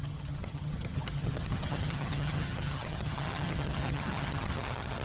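Steady rain with wind: many separate drops ticking sharply over a dense rain hiss. A low wind rumble swells through the middle.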